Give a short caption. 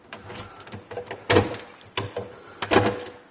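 Hard plastic of a tractor's front grille shell cracking and snapping as leftover broken pieces are worked off with a hand tool: about five sharp cracks at uneven intervals, with lighter crackling between them.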